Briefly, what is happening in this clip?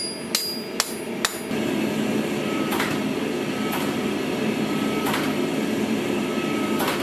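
Hand hammer blows on a glowing steel sword blade.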